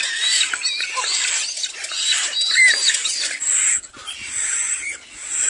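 Little black cormorant chicks in the nest giving high, squeaky begging calls: many short squeals that rise and fall, overlapping, with one sharper squeal about two and a half seconds in, over a steady high hiss.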